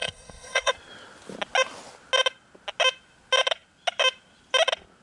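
XP Deus II metal detector sounding short, high beeps of one pitch, some in quick pairs, about every half second as the coil is swept back and forth. The beeps are the target signal of a gold ring with a diamond lying among iron nails, picked up in the detector's Sensitive program.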